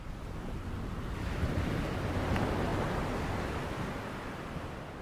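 A single swell of ocean surf: a noisy wash that builds to a peak about two and a half seconds in, then slowly recedes.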